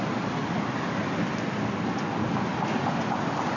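Steady outdoor noise of wind and street ambience, with a few faint ticks in the second half.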